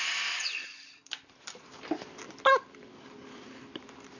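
A hiss that fades out about a second in, then quiet handling clicks and a short squeak as wood glue is squeezed from a plastic bottle onto the mitred edge of the shelf's trim.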